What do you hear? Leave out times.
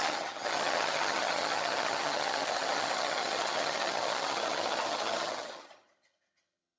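Reciprocating power hammer running steadily while it shapes a sheet of woven stainless steel mesh.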